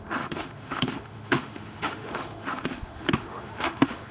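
A bucket of wet maize-and-groundbait spod mix being stirred, with irregular scraping, crunching strokes about two a second.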